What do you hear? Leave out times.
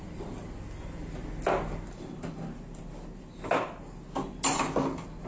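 Irregular small clicks and knocks of pliers and metal parts being handled on a wall fan's motor.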